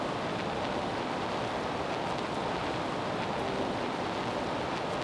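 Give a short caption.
Steady, even hiss of a gymnasium's background ambience, with no distinct voices, whistles or ball bounces standing out.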